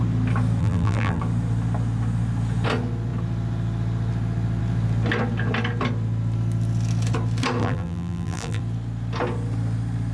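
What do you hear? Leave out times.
Kubota KX057-4 compact excavator's diesel engine running steadily under hydraulic load.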